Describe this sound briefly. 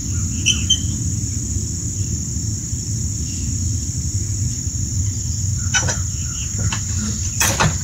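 Steady high-pitched drone of insects, over a low background rumble. A few sharp metal clanks cut through it.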